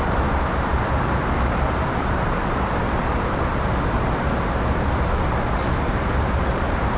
Soundscapes > Urban
Street noise in 5.1 format
Urban street noise recorded in ambisonic format. Recoded into standard 5.1 format. The six-channel file has the following channel order: left, right, center, LFE, left surround, right surround. Recorded using a Rode NT-SF1 microphone and a ZOOM F8N Pro recorder.
atmo, background-sound, birds, cars, chirping, cicadas, houses, rustling, soundscape, suburb, summer